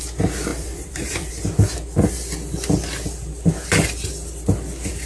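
Dry flour being stirred with a utensil in a glass mixing bowl: soft, irregular knocks of the utensil against the bowl, about eight in a few seconds.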